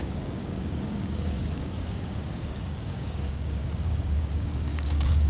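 A steady, high-pitched insect trill over a low, steady rumble, with a few faint clicks about four and a half seconds in.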